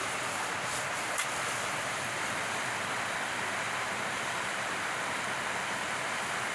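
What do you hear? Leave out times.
A handful of sharp strokes and scrapes of a cleaver-style knife on a wooden cutting board.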